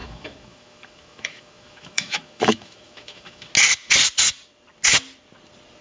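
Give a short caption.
Metal lathe boring the inside of a steel part.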